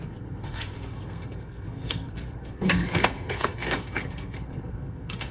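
Tarot cards being shuffled by hand: scattered soft clicks and flicks of card on card, thickest about three to four seconds in.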